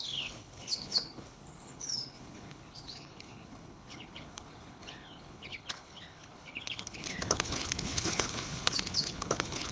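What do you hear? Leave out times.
Small birds chirping now and then over quiet outdoor ambience.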